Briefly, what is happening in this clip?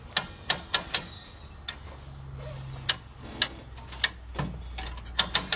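Hand come-along winch ratcheting in quick runs of sharp clicks as its handle is pumped, pulling the engine, transaxle and cradle out by chain, over a steady low hum.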